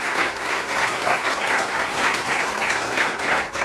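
Congregation applauding steadily, many hands clapping together.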